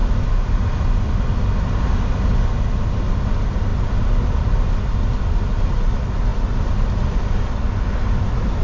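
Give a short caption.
Steady low rumble of a Mercedes-Benz Actros truck under way: engine and road noise heard from inside the cab.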